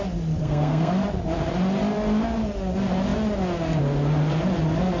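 Opel Manta 400 rally car's four-cylinder engine heard from inside the cabin, its revs rising and falling several times as the driver accelerates and lifts through the stage.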